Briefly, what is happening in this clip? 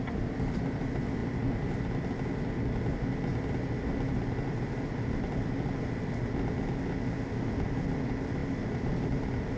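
Electric clothes dryer running with a dehumidifier's compressor ducted into it as a homemade heat pump dryer, drum, blower and compressor going together: a steady mechanical hum with a faint high whine.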